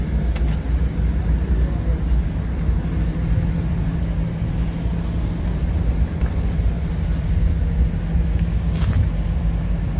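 Scania R tractor unit's diesel engine idling steadily, a low, even hum.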